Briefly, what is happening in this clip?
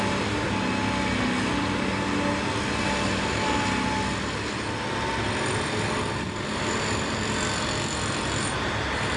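Heavy diesel engines of construction machinery running under load, chiefly a road-rail wheeled excavator working and driving, with the engine note rising and falling several times as it revs.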